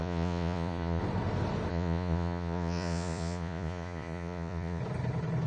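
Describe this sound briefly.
Inside a minibus driving slowly through street traffic: steady engine and road noise in the cabin.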